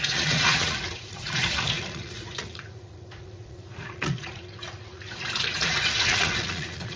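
Soapy kitchen sponges squeezed and pressed in a sink of sudsy rinse water: wet squishing and water gushing out in three surges, with one short sharp tap about halfway.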